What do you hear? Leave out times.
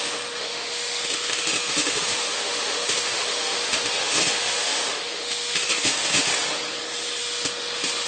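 Eureka Maxima vacuum switched on.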